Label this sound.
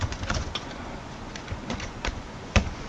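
computer keyboard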